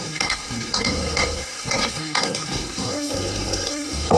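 Chopped capsicum and onions frying in butter and oil in an aluminium kadhai, with a steady sizzle. A metal spoon scrapes and taps against the plate and pan, giving several sharp clicks.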